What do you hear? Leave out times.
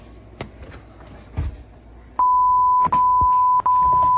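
A loud, steady, high bleep tone at one pure pitch.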